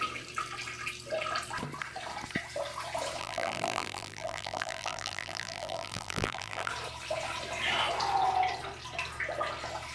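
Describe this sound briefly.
Water rushing in a public restroom's plumbing, such as a toilet flushing or a tap running.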